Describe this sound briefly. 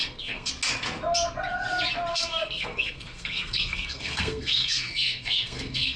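Small cage birds flapping and fluttering their wings in an aviary, with a lot of high chirping chatter. The birds are stirred up by branches being set into their cage, and twigs brush and knock against the wire mesh.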